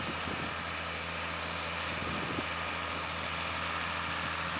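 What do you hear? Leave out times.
John Deere 4960 tractor's six-cylinder turbo diesel running steadily under load as it pulls an eight-furrow mouldboard plough through the ground, growing gradually louder.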